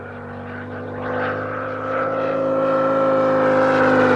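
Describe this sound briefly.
A large-scale RC Sea Fury's 250cc Moki radial petrol engine, geared down through a planetary gearbox to a five-blade propeller, running at speed in flight. It makes two fly-by passes.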